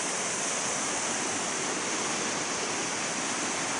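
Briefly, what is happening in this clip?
Fast-flowing rocky mountain creek rushing over stones in a steady wash of water noise.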